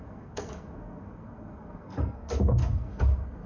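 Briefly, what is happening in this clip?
A wooden cupboard door being handled.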